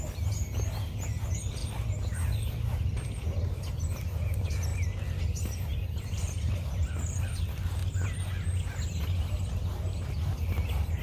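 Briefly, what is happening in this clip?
Footsteps walking steadily on a park path.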